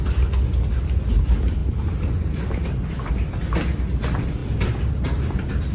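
A dog's claws clicking and light footsteps on a hard store floor: irregular soft ticks over a steady low hum.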